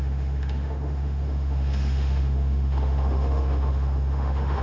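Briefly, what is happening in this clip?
Small front-wheel-drive cars climbing a steep loose-gravel slope.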